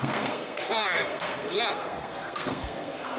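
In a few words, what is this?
badminton players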